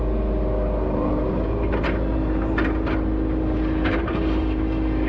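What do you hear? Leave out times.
Kubota KX080-3 excavator's diesel engine running steadily under digging load, heard from inside the cab, with a hydraulic whine that steps up and down in pitch as the boom and bucket move.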